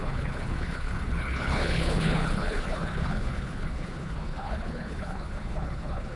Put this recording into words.
Traffic Sound, Walking through the market, Sony PCM D50+ Soundman OKM II